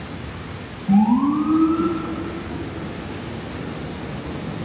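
An emergency vehicle's siren sounding one short wail about a second in: it starts suddenly, rises in pitch for about a second, levels off and fades out. Underneath is the steady hiss of rain and wet street traffic.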